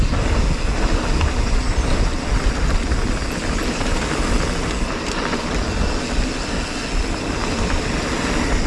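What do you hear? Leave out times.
Wind rushing over the camera microphone of a mountain biker riding downhill, with continuous tyre rumble and occasional knocks and rattles from the bike on a rough trail.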